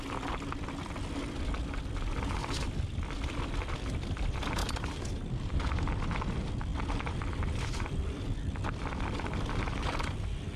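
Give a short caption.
Mountain bike descending a dirt flow trail: heavy wind rumble on the rider's microphone and the steady rush of tyres on dirt, with frequent short clicks and knocks of the bike rattling over bumps.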